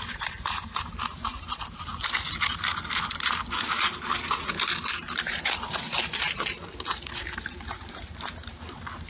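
Marmots chewing a carrot: rapid, irregular crunching, with a steady low rumble underneath.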